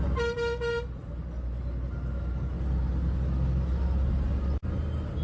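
A vehicle horn gives three quick toots about half a second in, over the steady low drone of the bus's engine and road noise heard from inside the cab.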